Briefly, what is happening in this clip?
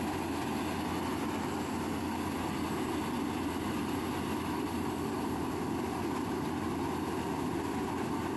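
Tracked corn combine harvester running steadily under load, its engine and threshing machinery working as it cuts through dry standing corn.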